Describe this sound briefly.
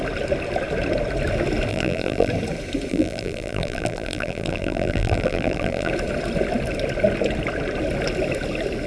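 Underwater ambience recorded by a GoPro 4 sealed in its waterproof housing: a steady, muffled low rushing of water.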